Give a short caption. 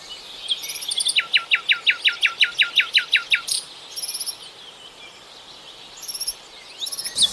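Several songbirds singing and calling.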